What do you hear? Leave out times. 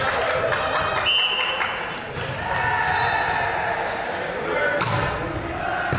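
Indoor volleyball play echoing in a gymnasium: players' shouts and calls, sharp hits of the ball being served, passed and spiked, and sneakers squeaking on the hardwood floor.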